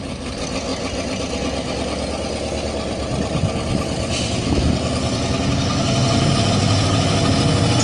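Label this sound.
truck engine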